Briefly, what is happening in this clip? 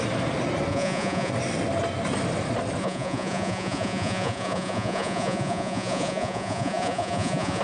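Freight train hopper and box cars rolling past: a steady rumble of steel wheels with clacks over the rail joints, and a single high steady squeal from the wheels that fades in and out.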